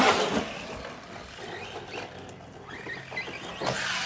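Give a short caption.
Arrma Granite 3S RC monster truck driven in about four bursts of throttle. The brushless motor whines up and down in pitch while the tyres scrub over gravelly asphalt, with a few sharp knocks.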